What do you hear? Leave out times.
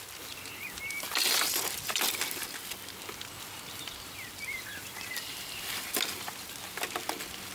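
Dry sticks and branches rustling and snapping as they are gathered from the grass and tossed onto a campfire.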